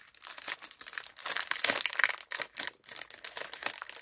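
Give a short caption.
A clear plastic cellophane-type bag crinkling and crackling in irregular bursts as it is folded and pressed flat around a paper craft piece.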